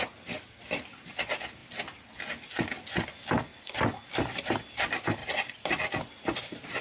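Stone pestle crushing and grinding shallots and chillies in a clay mortar: irregular knocks and scraping, with a few sharper knocks around the middle.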